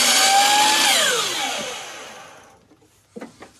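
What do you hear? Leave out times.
DeWalt compound miter saw running as its blade cuts through a cedar board.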